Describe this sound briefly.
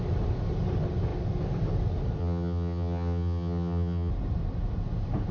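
Passenger train and its two diesel locomotives rolling over a steel highway bridge, wheels running over the rails.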